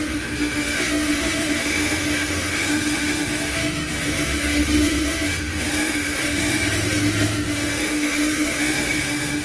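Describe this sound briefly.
Bench polishing motor running with a steady hum, its black polishing wheel spinning on a tapered spindle while a coin is held against the wheel to polish it.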